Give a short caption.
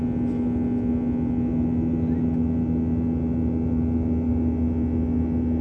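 Steady drone of a Boeing 737-800's CFM56-7B turbofan engines heard inside the passenger cabin during the climb after take-off: a strong low hum with several fainter steady tones above it over a rushing noise.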